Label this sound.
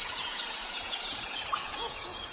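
birds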